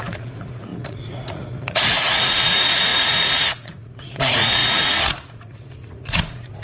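Cordless ratchet running in two bursts, a long one about two seconds in and a shorter one a second later, each with a steady motor whine, driving a 12 mm alternator mounting bolt down snug.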